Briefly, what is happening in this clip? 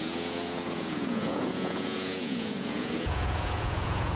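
ATV engines running and revving as the quad bikes ford a shallow river, with water splashing from the tyres.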